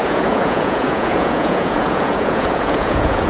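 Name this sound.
river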